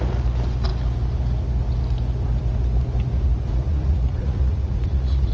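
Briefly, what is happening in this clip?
Steady low rumble, with a few faint light clicks as the clutch release fork in the transmission bellhousing is handled.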